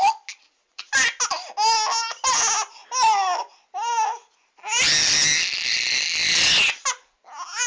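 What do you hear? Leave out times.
Baby laughing in repeated high-pitched bursts while being tickled.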